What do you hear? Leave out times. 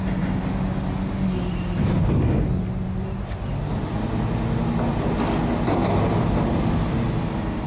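Heavy diesel engines idling steadily.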